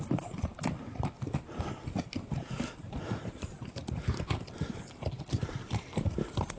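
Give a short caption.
Horses' hooves clip-clopping at a walk on a dry, stony dirt trail: an irregular run of knocks from several horses moving together.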